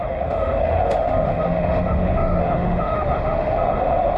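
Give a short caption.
Radio receiver hissing with steady static, a faint tone beeping on and off through it, over the low hum of a vehicle driving.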